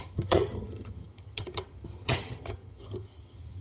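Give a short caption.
Fruit and vegetables being set into clear plastic fridge organizer bins: a run of light knocks and taps of produce against plastic.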